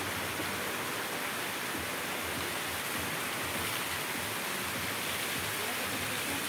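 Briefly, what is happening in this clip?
Steady rush of splashing water: streams pouring from a water-park play structure into a shallow pool, with a person wading through the water.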